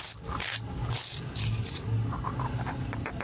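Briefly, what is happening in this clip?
Metal spoon scraping ground green masala paste out of a stone mortar: irregular rough scrapes of metal on stone.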